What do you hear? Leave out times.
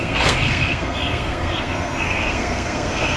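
Outdoor ambience: a steady low rumble, with short high chirps, like a small bird calling, repeating several times over it.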